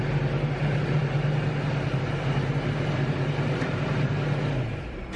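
An overhead garage door opener running as the door travels: a steady mechanical hum with rumble that starts suddenly, dies away about four and a half seconds in, and is followed by a faint click.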